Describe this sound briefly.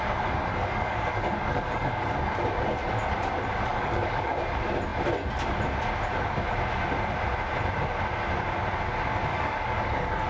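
Passenger train running at speed, heard from the rear carriage: a steady rolling rumble of wheels on rail with a faint hum and occasional light clicks.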